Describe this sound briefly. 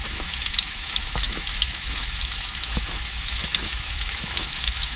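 Knife slicing mushrooms on a wooden board.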